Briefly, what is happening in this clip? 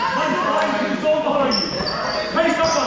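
Basketball bouncing and being dribbled on a gym's hardwood floor, mixed with the shouts of players and spectators, all echoing in a large hall.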